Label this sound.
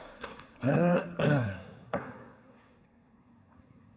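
human voice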